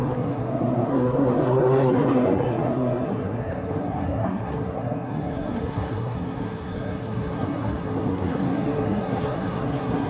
Soundscapes > Urban
Evening on a street in downtown Portland. Various traffic, busses, and trains pass by as well as occasional pedestrians. Overall not a ton of activity, a quiet evening.